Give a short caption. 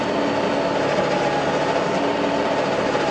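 Kubota MZ755 tractor's diesel engine running steadily under way, heard inside the closed cab.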